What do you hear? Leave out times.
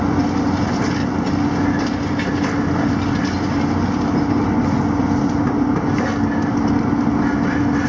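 Diesel engines of a JCB and a Hitachi 250 demolition excavator running steadily under load. Scattered clinks and knocks of rubble and scrap are handled by their grabs.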